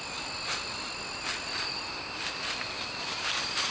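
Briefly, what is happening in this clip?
White-tailed deer walking through dry fallen leaves.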